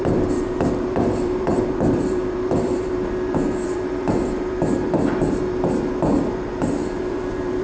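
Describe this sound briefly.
Chalk writing on a chalkboard: irregular taps and short scratchy strokes as letters are formed.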